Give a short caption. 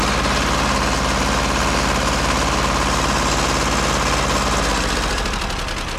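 Ford F1500 compact tractor's 19.9 hp diesel engine running steadily while the tractor is driven.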